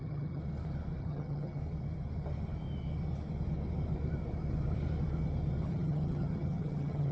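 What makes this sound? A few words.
vehicle engine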